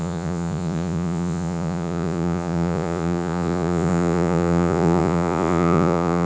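Quadcopter drone's propellers humming steadily in flight, the pitch wavering slightly.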